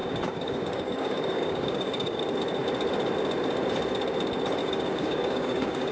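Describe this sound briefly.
Class 20 locomotive's English Electric eight-cylinder turbocharged diesel engine working hard under power, a loud steady clatter.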